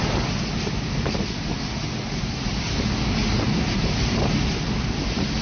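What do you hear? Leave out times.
Steady rushing road and wind noise with a low engine rumble, heard inside the cab of a vehicle driving at speed.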